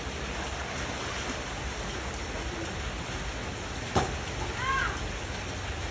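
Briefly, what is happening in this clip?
Steady heavy rain falling on a flooded courtyard.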